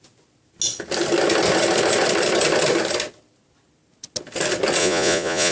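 Domestic sewing machine stitching through fabric in two runs: one of about two and a half seconds starting about a second in, then after a pause of about a second a second run near the end.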